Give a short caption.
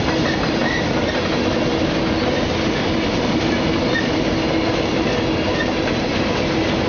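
Freight train of covered hopper cars rolling past at close range: a loud, steady rumble of steel wheels on rail with clickety-clack over the rail joints, and a few faint steady ringing tones over it.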